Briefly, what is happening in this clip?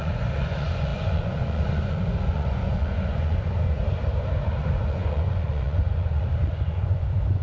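Gulfstream G450's twin Rolls-Royce Tay turbofans spooling up for takeoff. A whine rises in pitch and settles into a steady high tone over a low rumble that grows louder as the jet begins its takeoff roll.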